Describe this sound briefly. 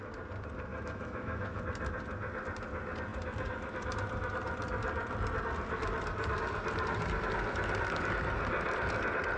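O gauge model trains running on three-rail track: a steady rolling rumble and whine with scattered clicks from the wheels at rail joints.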